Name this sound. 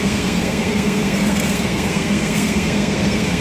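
machine hum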